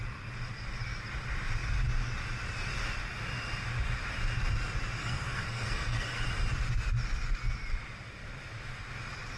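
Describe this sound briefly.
Skis running down a groomed slope: a steady hiss and scrape of the skis on hard snow, with wind rumbling on the microphone.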